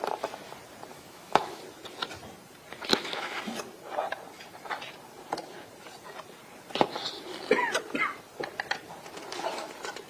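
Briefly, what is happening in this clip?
Courtroom room noise: scattered sharp clicks and knocks over rustling, with faint voices in the background.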